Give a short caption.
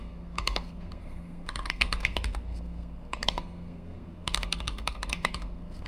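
Mechanical keyboard typing on a Tofu 60 with a brass plate, lubed and filmed Everglide Dark Jade tactile switches and PBT OEM-profile keycaps.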